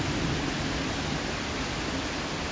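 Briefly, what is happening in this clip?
Heavy thunderstorm rain falling as a steady hiss.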